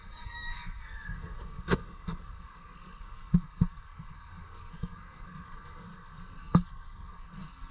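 Outdoor ambience: a steady low rumble with a few sharp knocks, and a short pitched call about half a second in.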